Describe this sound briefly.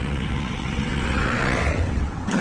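Road traffic running steadily, with a vehicle passing by.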